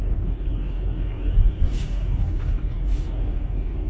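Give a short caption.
Steady low rumble of a car's engine and tyres on a wet highway, heard from inside the cabin.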